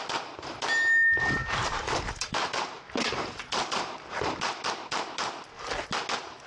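A long string of rapid semi-automatic pistol shots, several a second, fired through a competition shooting stage. A short steady ringing tone sounds about a second in.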